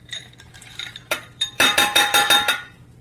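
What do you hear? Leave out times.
Mixed vegetables tipped from a glass tumbler into a stainless steel pot, clinking and ringing on the metal.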